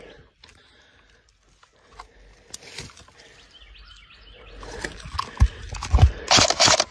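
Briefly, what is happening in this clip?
Airsoft rifle firing rapid bursts of sharp shots.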